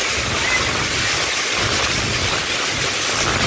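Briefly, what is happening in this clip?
Steady rushing of wind and rough surf off a choppy sea, with a couple of brief louder gusts.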